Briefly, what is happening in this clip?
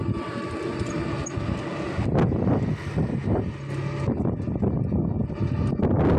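A motor vehicle running.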